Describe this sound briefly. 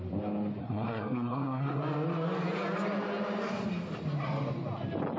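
Competition car's engine revving up and down over and over, rising in pitch under acceleration and dropping off under braking, as it is driven hard through a tight timed course.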